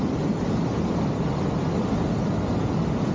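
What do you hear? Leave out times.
Waterfall running at heavy flow, swollen with storm runoff: a loud, steady rushing of falling water that does not vary.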